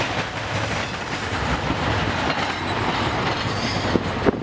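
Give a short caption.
The tail end of a double-stack intermodal freight train rolling past, steel wheels clattering over the rail joints.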